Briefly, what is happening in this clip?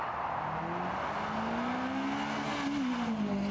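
Toyota Celica GT-S with its 2ZZ four-cylinder engine driving past.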